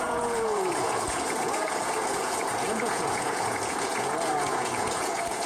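Audience applauding, with voices calling out over the clapping; one call falls in pitch near the start.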